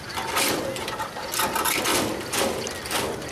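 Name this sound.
chicken wire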